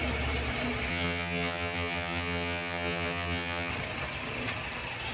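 A vehicle's engine running steadily, a low continuous rumble without speech.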